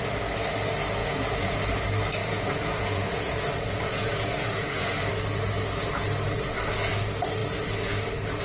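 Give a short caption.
A plastic spatula stirring blended tomato into chicken in a pressure cooker pot, with a few light knocks against the pot, over a steady mechanical hum.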